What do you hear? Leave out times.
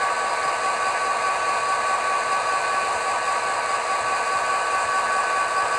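N gauge Class 67 model's DCC sound decoder playing the diesel engine sound of the class's EMD V12 two-stroke through the model's small speaker: a steady high whine over engine noise.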